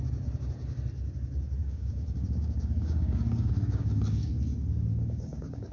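Red coloured pencil scratching across drawing paper in short shading strokes, over a steady low rumble.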